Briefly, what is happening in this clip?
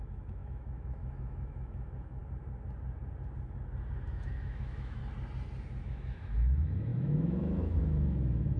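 2020 Ford Mustang GT's 5.0-litre V8 with active exhaust, free-revving in park.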